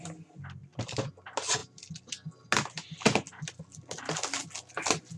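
Clear plastic shrink wrap being torn and crinkled off a sealed Panini Prizm basketball card hobby box: an irregular run of sharp crackles and rustles, busier in the second half.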